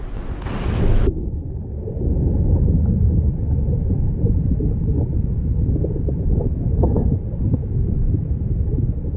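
A splash as a diver hits the pool water about half a second in, then a low, dense rumble of churning water heard from underwater, muffled with the high end gone.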